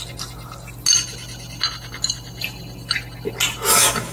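Chopsticks clicking against a small bowl several times, the sharpest click about a second in. A short slurp of noodles follows near the end.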